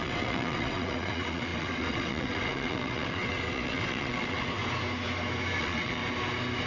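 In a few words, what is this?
freight train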